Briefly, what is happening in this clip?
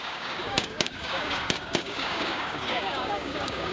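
Blank gunfire from rifles and machine guns in a reenacted firefight: scattered single shots and rapid bursts throughout.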